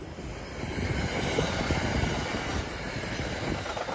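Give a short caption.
NJ Transit push-pull commuter train passing close by, led by a coach cab car.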